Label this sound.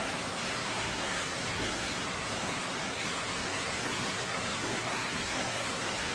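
water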